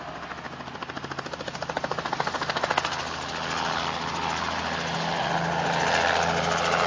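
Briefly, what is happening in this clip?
Small tour helicopter's engine and rotor running, first at a distance on its pad.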